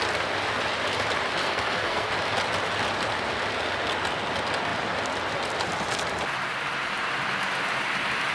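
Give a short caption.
HO-scale model train running past: the metal wheels of the coaches rolling along the track with a steady rattle and many small clicks.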